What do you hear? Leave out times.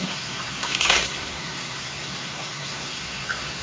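A New Zealand scaup diving.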